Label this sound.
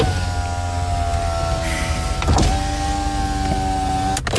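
sound effect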